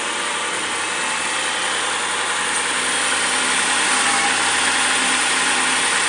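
Kia Opirus's freshly overhauled 3.0-litre G6CT V6 engine idling steadily.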